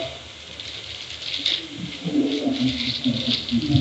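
Whiteboard eraser wiping across the board, a faint run of short rubbing strokes starting about one and a half seconds in.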